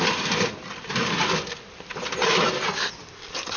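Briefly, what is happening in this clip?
Gloved hand handling the insulated crucible box inside a microwave oven.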